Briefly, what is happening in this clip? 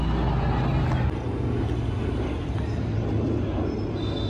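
Steady low drone of aircraft engines flying over in a flypast.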